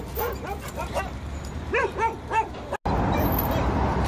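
A dog whining and yipping in a quick run of short, rising-and-falling calls, the excited greeting of a dog that recognises a person it has missed. About three seconds in it cuts off abruptly and a steady rushing noise takes over.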